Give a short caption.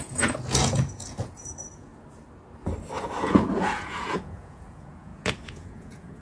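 Rustling and crinkling of a foil-tinsel cat toy being batted about on a cardboard scratcher, in irregular bursts with light clicks.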